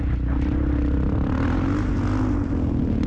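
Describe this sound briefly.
Off-road vehicle's engine running with a steady, loud low rumble.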